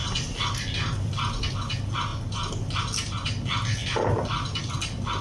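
Chewing of pizza, a wet mouth sound repeating about four times a second, over a low steady hum.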